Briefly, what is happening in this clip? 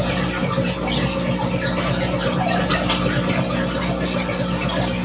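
Aquarium air bubbling: a stream of air from a sponge filter rising and popping at the water's surface in a steady, dense patter, over the steady low hum of the air pump.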